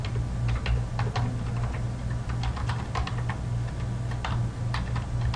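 Typing on a computer keyboard: irregular runs of keystrokes over a steady low hum.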